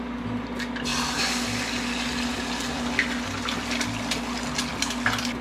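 An egg frying in hot oil in a small pan, sizzling and crackling; the sizzle sets in about a second in, once the cracked egg is in the oil. A steady low hum runs underneath.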